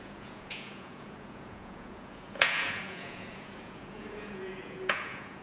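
Two sharp knocks of something hard: a loud one about two and a half seconds in with a short ringing tail, and a smaller one near the end, with a faint tick near the start.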